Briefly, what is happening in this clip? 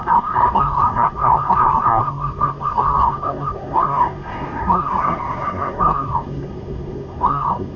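Zebra dove (perkutut) cooing: several runs of quick, clipped notes with short pauses between.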